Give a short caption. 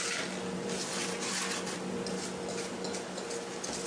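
Fresh basil leaves rustling as they are pushed by hand into a plastic food processor bowl, in irregular bursts, with a few light clicks and clinks from a glass bowl and the plastic parts; the processor's motor is off. A faint steady hum lies underneath.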